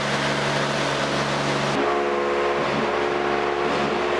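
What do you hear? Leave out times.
Concrete block-making line machinery running: a belt conveyor feeds concrete mix onto a screen shaken by a vibrator motor.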